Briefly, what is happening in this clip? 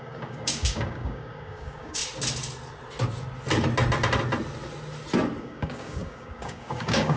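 Clicks, knocks and light metal clatter as corn dogs are placed in the wire mesh basket of a countertop air fryer oven and the rack is handled.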